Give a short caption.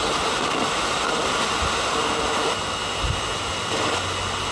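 FM radio static from a small portable G-Track radio's speaker: a steady hiss while the tuning knob is turned between stations.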